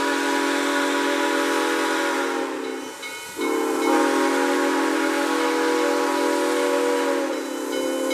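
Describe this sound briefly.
New York Central six-chime steam whistle on Western Maryland 1309 blowing about four long blasts, a chord of several steady notes, with short breaks between them. Steam hiss runs underneath.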